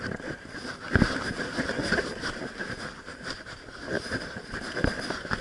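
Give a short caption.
Rubbing, scraping and knocking of an action camera strapped under a dog's chin as the dog moves about.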